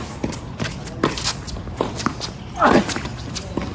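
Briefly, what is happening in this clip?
Tennis ball struck by racket during a baseline rally on a hard court.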